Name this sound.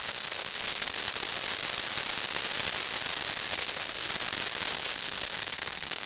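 firework fountain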